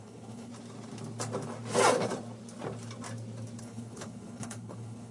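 A plastic sign being handled and scraped against the rim of a toilet tank: faint rustles and clicks, with one louder scrape about one and a half seconds in. A steady low hum runs underneath.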